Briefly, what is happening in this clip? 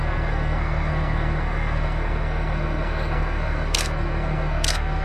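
Diesel engine of a truck-mounted mobile crane running steadily, powering the crane as it holds a suspended yacht hull.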